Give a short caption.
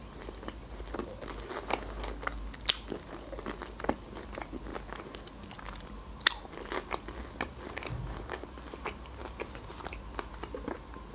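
Close-miked chewing of a McDonald's blackcurrant fried pie: crunching bites of the crisp shell, with scattered sharp crackles throughout.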